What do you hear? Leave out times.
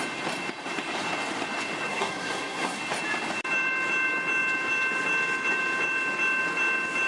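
Loaded coal cars of a freight train rolling past, their wheels clattering over the rails with a steady high-pitched squeal from the curving track.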